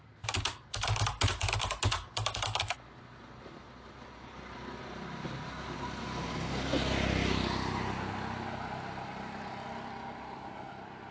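A quick run of about ten sharp, loud clacks over two and a half seconds, then a motor vehicle passing by, its sound swelling to a peak and slowly fading.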